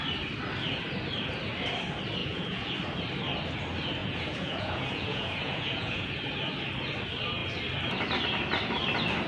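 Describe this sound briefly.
Chickens and other birds calling.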